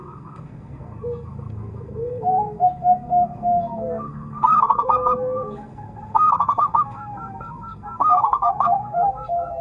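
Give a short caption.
Zebra dove (perkutut) cooing.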